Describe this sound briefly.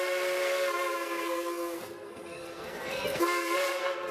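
A locomotive's multi-note chime signal sounded as four blasts, long, long, short and long: the standard warning for a road grade crossing. The running train's rumble shows through in the gaps.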